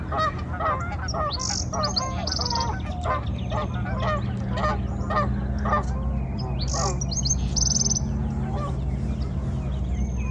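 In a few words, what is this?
goose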